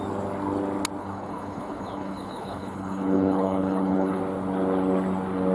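Single-engine light propeller plane flying overhead, its steady engine drone growing louder about two and a half seconds in. A single sharp click about half a second in.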